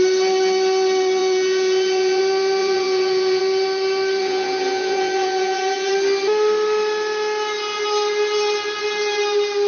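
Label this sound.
orbital sander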